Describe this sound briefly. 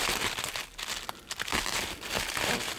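Plastic bubble wrap crinkling as it is pulled apart by hand along a fresh cut, with several sharper crackles.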